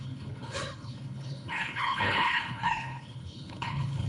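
A rooster crowing once, a long call starting a little under two seconds in and lasting just over a second.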